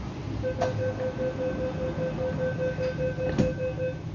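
Door-closing warning beeps on an MTR R-Train at the platform: a rapid beep, about four a second, sounding for about three and a half seconds over the train's steady rumble. A knock about half a second in and a louder bang near the end as the sliding doors shut.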